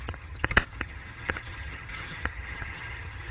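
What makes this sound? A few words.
wind noise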